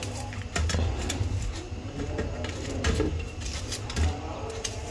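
Kitchen knife clicking and scraping against a stainless steel plate as crisp-fried, batter-coated baby potatoes are cut, in a run of irregular sharp taps over a low steady hum.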